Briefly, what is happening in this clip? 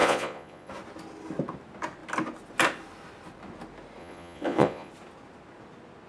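Scattered clicks, taps and knocks of an HP G71 laptop's plastic case parts and cables being handled and pulled apart.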